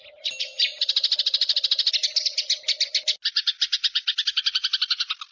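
A small bird, given as a sparrow, chirping in a fast, even series of short high notes, about a dozen a second. The pattern shifts to a fuller, lower-reaching chirp about two-thirds of the way in.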